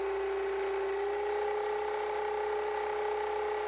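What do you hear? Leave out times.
A 900 KV brushless outrunner motor spinning an 11-inch propeller on a thrust-test stand, making a steady whirring whine. The throttle is raised in four steps, so the whine rises in pitch at each step.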